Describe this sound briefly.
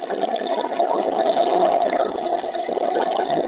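Underwater sound of a scuba diver breathing through a regulator.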